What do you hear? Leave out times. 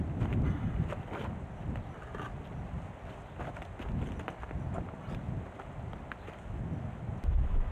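Gusty wind rumbling on the microphone, rising and falling irregularly, with scattered light clicks and knocks from hand work at the IBC tank's outlet fitting and one sharper knock late on.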